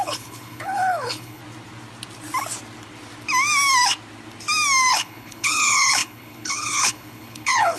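Pomeranian puppy whining: a string of about nine short, high-pitched whines, each rising then falling in pitch. The loudest three come about a second apart midway through, over a steady low hum.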